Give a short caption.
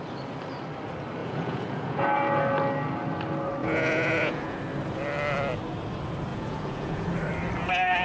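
Sheep bleating.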